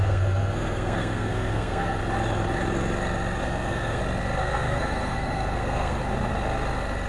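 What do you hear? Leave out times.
KTM 790 Adventure motorcycle's parallel-twin engine running steadily as it is ridden along a rough dirt trail.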